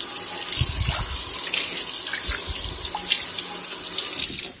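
Kitchen tap running onto a cast iron skillet as soapy water is rinsed off it in a sink: a steady splashing hiss with a few low bumps as the pan is handled. The water sound cuts off shortly before the end.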